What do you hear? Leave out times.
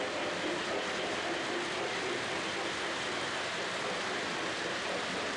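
O-gauge model freight cars rolling past on three-rail track: a steady rushing clatter of metal wheels on the rails.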